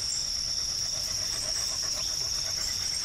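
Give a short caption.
Dog panting, with a steady high chirring of insects, crickets, behind it.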